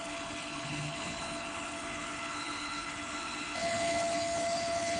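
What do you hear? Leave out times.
Induction tube heat-treatment machine running: a steady mechanical hum and hiss with several steady whining tones.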